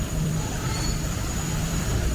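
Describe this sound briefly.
Steady indoor ambience.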